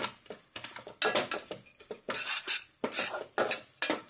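A wooden spatula scraping and knocking against the sides and bottom of an aluminium pot in quick, irregular strokes, about three or four a second, as it stirs thick rice flakes in jaggery syrup.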